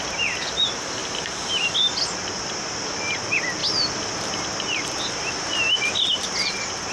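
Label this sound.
birds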